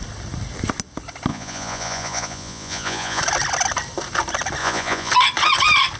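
Lavender Old English Game bantam chickens on a straw nest: soft scratchy rustling, then a quick run of loud, wavering, warbling calls near the end.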